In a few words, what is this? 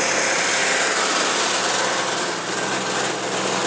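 UTV engine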